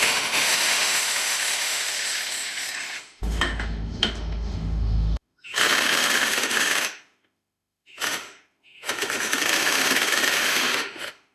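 Workshop noise from tearing down a Toyota 8-inch rear differential: mechanical tool running and metal clinking. It comes in several short bursts that cut in and out abruptly, and one bursts has a strong low hum under it.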